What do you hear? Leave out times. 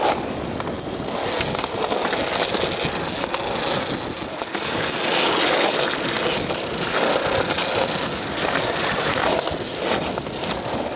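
Skateboard wheels rolling over smooth concrete with a steady rumble, broken by occasional sharp clacks of the board.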